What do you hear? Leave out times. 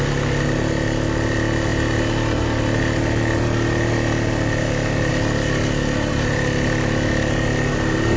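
ATV engine running as the quad is ridden over a rocky wooded trail. It is heard from the rider's seat, with the revs rising and falling several times as the throttle is worked.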